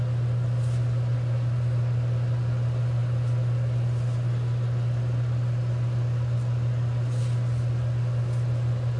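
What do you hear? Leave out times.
A steady low hum that holds the same pitch and level throughout, with faint scattered clicks above it.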